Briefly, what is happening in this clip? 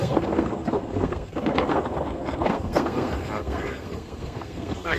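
Gusty wind buffeting the phone's microphone: a rumbling noise that swells and dips with the gusts.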